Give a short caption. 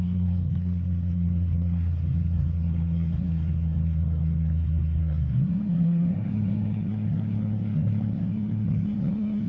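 Yamaha MT-07's 689 cc parallel-twin engine running at steady cruise.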